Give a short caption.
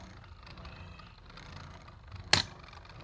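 Two Beyblade Burst spinning tops whirring on a plastic stadium floor, with sharp clacks of impact as they strike.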